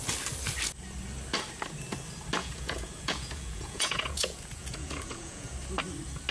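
A large knife chopping on a round wooden chopping board: a series of sharp knocks at irregular spacing, some in quick pairs, starting about a second in.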